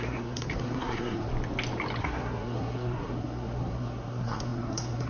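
Milk pouring from a plastic jug into a glass bowl of flour, with soft, irregular splashing and dripping sounds. A steady low hum runs underneath.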